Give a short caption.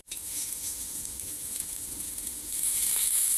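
Besan-battered bread slice sizzling and crackling in a little oil on an iron tawa over low heat.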